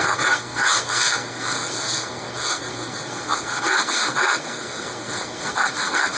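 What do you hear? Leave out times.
Ballpoint pen stroking across paper.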